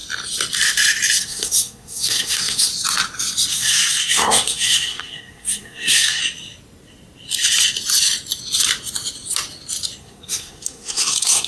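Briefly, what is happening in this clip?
Origami paper rustling and crinkling as it is folded and creased by hand, in irregular bursts with a few sharp snaps as creases are pressed.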